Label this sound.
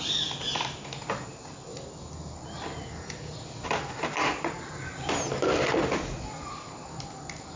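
plastic packaging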